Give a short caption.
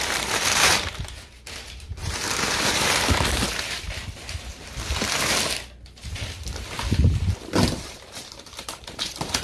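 Crumpled packing paper rustling and crinkling in several long stretches as hands push it about and pull it aside inside a cardboard box.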